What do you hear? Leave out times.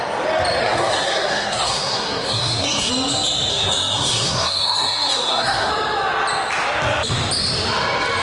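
Basketball game in a gym: the ball bouncing on the hardwood court, sneakers squeaking in short sweeps, and players and bench calling out, all echoing in the large hall.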